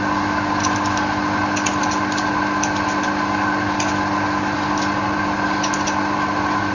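A steady mechanical hum with a light hiss. Over it come a few faint, light clicks of small metal parts as a threading insert is fitted and screwed into a lathe's quick-change tool holder.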